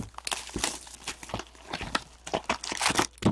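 A 2015-16 Upper Deck Series 2 hockey card retail box being torn open by hand: a quick run of irregular crinkling, tearing and crackling of cardboard and wrapping.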